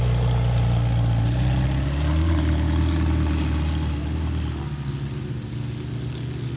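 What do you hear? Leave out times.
McLaren 720S twin-turbo V8 running at low revs with a deep, steady drone.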